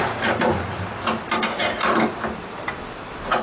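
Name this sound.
truck rack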